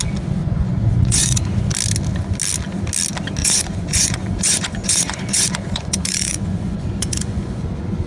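Ratchet wrench clicking in quick strokes as it backs off the nut on a homemade threaded-rod piston pin puller, once the stuck pin has come out. About a dozen short bursts of clicking, roughly two a second, between about one and a half and six and a half seconds in.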